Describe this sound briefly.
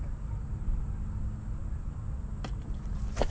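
Steady low rumble of wind on the microphone of a body-worn camera.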